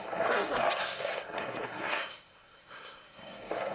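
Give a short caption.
Dog growling in play while tugging a rope tug toy.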